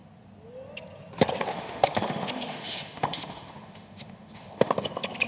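Tennis ball being struck by rackets and bouncing on a hard court during a rally: quiet for the service toss, then the serve's sharp pop about one and a half seconds in, followed by a string of irregular hits and bounces.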